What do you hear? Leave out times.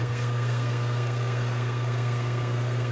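Electric bench buffer motor running with a steady low hum while a forged aluminium Wiseco piston crown is polished against its spinning cloth buffing wheel.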